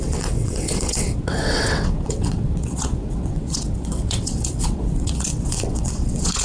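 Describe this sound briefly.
Thin clear plastic protective wrap crinkling and crackling as it is peeled off a plastic action figure's parts, with scattered small sharp clicks from handling.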